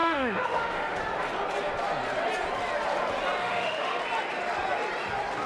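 Boxing ring bell struck once at the end of the round, ringing out and fading over about a second. Crowd noise and shouting carry on underneath.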